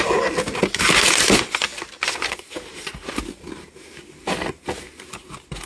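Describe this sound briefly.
Phone handling noise: irregular rustling and crackling with scattered sharp clicks as the microphone is rubbed and moved against something soft, with a few brief quiet gaps.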